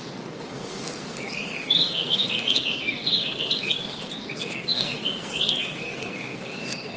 Unnamed Road, Pont-de-Montvert-Sud-Mont-Lozère, France - SoundWalk in Forest Lozère 2020
Janvier 2020 - Lozère
SoundWalk forest winter river and wind in the summits
ORTF DPA 4022 + Rycotte + PSP3 AETA + edirol R4Pro